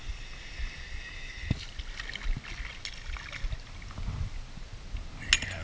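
A hooked Australian bass splashing at the surface beside an inflatable kayak as it is reeled in, with a sharp knock just before the end as it comes out of the water. A steady high buzz runs through the first half.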